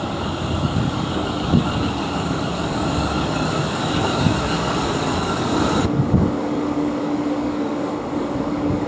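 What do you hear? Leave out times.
Class 360 electric multiple unit running through the station.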